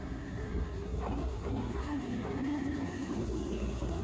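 Low, steady rumble of a train at a railway station platform, with a person's voice starting about a second in.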